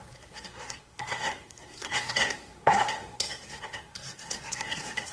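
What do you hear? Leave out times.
Stone pestle (ulekan) grinding wet chili paste in a stone mortar (cobek).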